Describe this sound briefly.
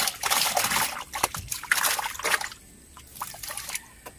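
Water splashing and sloshing close by as a swimmer moves through calm river water.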